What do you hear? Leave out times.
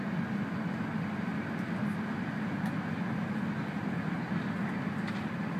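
Cabin noise inside an E2 series Shinkansen running at speed: a steady rumble of wheels and rushing air, with a faint high tone that drifts slightly in pitch.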